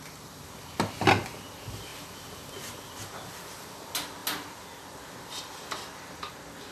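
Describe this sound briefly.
Kitchen utensils clanking: a metal slotted ladle knocking against a steel wok and dishes in single sharp knocks, often in pairs.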